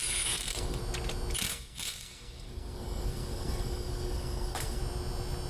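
Cordless power ratchet whirring in one short burst as it backs out the 16 mm oil drain plug, followed about a second later by two sharp knocks.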